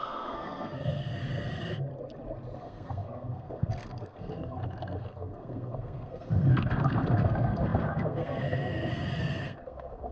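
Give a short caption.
Scuba diver breathing underwater through a regulator.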